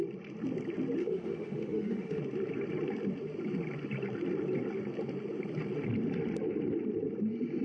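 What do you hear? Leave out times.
Underwater scuba sound.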